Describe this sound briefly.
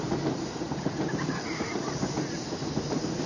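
Metro train passing on open-air track.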